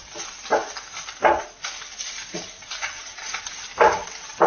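Spatula stirring and scraping a grated-coconut and onion mixture around a nonstick frying pan, about six uneven strokes, over a steady faint high hiss.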